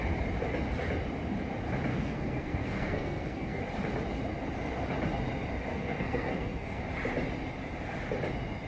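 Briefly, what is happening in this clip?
Freight train wagons rolling past close by: a steady rumble of steel wheels on rail, with wheel knocks over rail joints repeating in an even clickety-clack rhythm.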